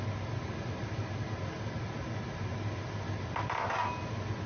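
A few quick ceramic clinks with a short ringing tone about three and a half seconds in, as the ceramic sauce bowl knocks against a hard surface, over a steady low hum.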